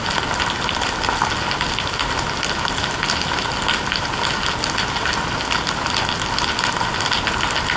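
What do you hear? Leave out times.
Dense, steady underwater crackling and clicking on the seabed, heard through a sealed GoPro Hero 3 housing, with several faint steady high tones underneath.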